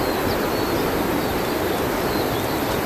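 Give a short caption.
Steady, quiet forest ambience: an even hiss.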